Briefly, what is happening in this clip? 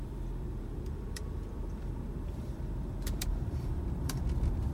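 Car driving, heard from inside the cabin: a steady low road and engine rumble, with a few faint clicks.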